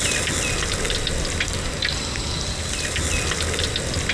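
Hot frying oil in a wok crackling with scattered small pops as a deep-fried whole barramundi is lifted out of it.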